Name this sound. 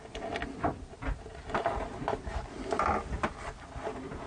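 cordless drill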